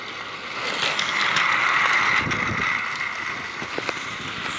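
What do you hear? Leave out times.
Motorised toy passenger train running round a plastic track, its motor whirring with a light clatter of wheels over the track. It swells louder and fades again several times as the train comes past and moves away.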